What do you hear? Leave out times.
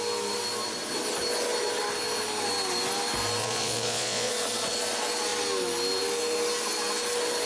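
Helix Turbo upright vacuum cleaner running on carpet with a steady motor whine.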